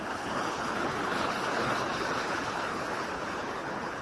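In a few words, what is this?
ocean waves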